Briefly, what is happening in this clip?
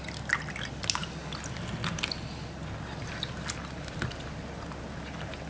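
Scattered light clicks and taps of kitchen work over a low steady hum.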